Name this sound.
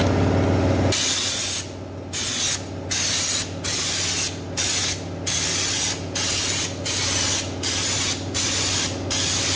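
spray gun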